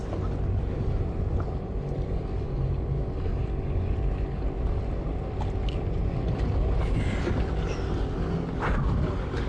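Wind buffeting the microphone over water noise around a fishing kayak, with one short, louder sound about eight and a half seconds in.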